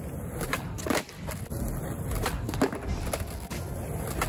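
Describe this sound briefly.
Skateboard tricks on concrete: several sharp clacks of the deck's tail popping and the board landing.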